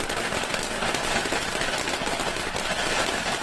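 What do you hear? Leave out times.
Royal Party ground fountain firework spraying sparks: a steady hiss full of fast crackling pops.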